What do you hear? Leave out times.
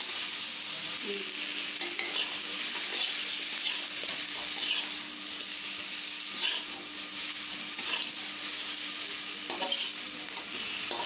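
Hot oil sizzling in a pan on the fire, with occasional clinks and scrapes of stirring.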